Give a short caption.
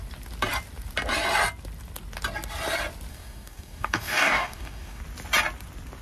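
Shredded lamb frying in a large wide black pan, a spatula scraping and turning the meat in repeated strokes over a steady sizzle.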